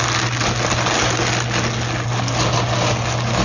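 Wrapping crinkling and rustling in irregular bursts as a shirt is unwrapped and unfolded by hand.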